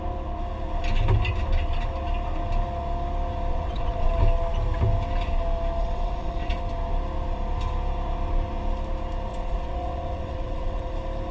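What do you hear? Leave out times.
Excavator's diesel engine and hydraulics running steadily, heard from inside the cab: a low rumble with a steady whine, broken by scattered knocks and clatters as the bucket digs.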